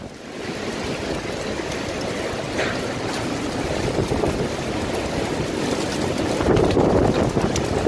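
Storm wind rushing in strong gusts. It builds about half a second in and swells loudest around six and a half seconds in, with another gust near the end.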